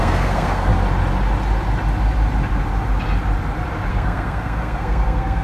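Garbage truck engine running steadily out on the street, a continuous low drone.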